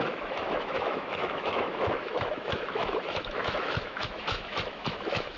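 Shallow running water splashing and churning close by, with many quick splashes, as someone wades and gropes for fish by hand.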